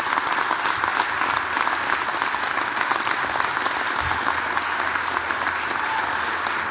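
Large audience applauding steadily in a standing ovation, a dense, even clatter of many hands clapping.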